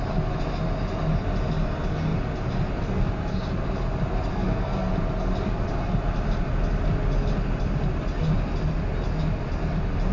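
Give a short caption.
John Deere 7530 tractor's six-cylinder diesel engine running at a steady road-travel speed, heard from inside the cab as a constant low drone.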